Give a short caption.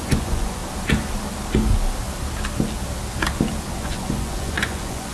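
Fork tines pricking thin whole-wheat cracker dough on a parchment-lined baking pan.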